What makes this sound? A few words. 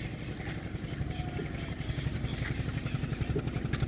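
boat engine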